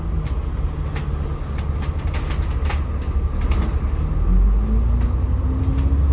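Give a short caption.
City bus engine and drivetrain heard from on board, over a steady low road rumble. The engine note climbs as the bus pulls away and drops back in steps at the gear changes, several times over. Short rattles and clicks from the bus body come through on top.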